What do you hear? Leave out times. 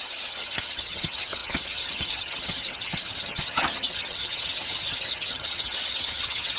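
Turmeric-coated fish pieces deep-frying in hot oil in a black wok over a wood fire.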